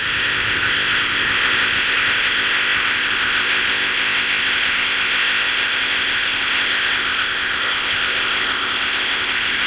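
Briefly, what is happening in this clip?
Helmet-camera sound of a Yamaha YZ450F dirt bike riding at road speed: a steady loud rush of wind over the helmet, with the single-cylinder four-stroke engine's drone underneath.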